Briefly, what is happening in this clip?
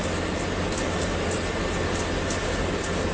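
Cable-making machinery running steadily: a constant drone with a low hum under it and occasional light clicks.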